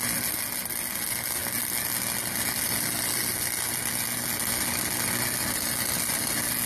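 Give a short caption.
Chicago Electric 125-amp flux-core wire-feed welder running a bead on rusty scrap steel at its maximum heat setting.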